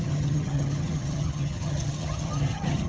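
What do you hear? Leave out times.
Mud-bog pickup truck's engine revving in about three rising and falling bursts.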